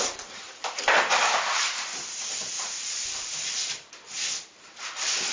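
A large sheet of printed wrap vinyl rustling and crackling as it is handled and spread over a plywood cornhole board, with a sharp snap of the sheet about half a second in.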